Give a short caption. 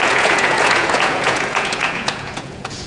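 Audience applauding.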